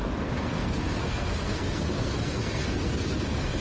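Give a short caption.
Freight cars (covered hoppers and tank cars) rolling steadily past at close range: steel wheels running on the rails with a continuous loud rumble and clacking over the rail joints.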